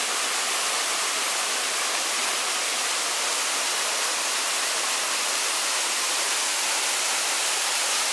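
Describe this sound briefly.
Small forest waterfall pouring into a rocky plunge pool: a steady rush of falling water.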